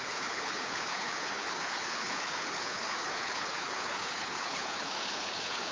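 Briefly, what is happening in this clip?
A waterfall cascading over rock ledges: a loud, steady, even rush of falling water.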